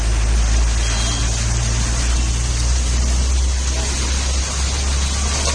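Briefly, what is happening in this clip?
A steady low rumble under a faint sizzling hiss of butter and tomato masala frying on a hot flat tawa.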